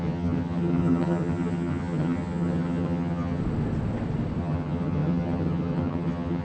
Rotuaarinaukio, Oulu, Finland - Slow day in Oulu
Ambiance in the centre of Oulu on the first proper summer weekend of 2020. Rather quiet as people spend their time elsewhere. Zoom h5 with default X/Y module.